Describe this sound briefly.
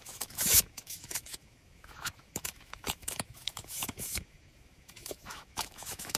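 Close-up paper and packaging handling: paper bags and cards rustling and crinkling, with small sharp clicks and taps of plastic items set down on a tray.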